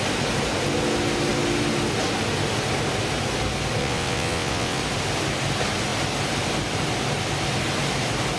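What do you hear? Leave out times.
Steady, even noise of a ship's fish-processing line running, with a faint steady hum in it.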